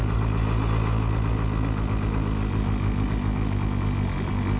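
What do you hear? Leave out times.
Brand-new HangKai 3.6 hp two-stroke outboard running.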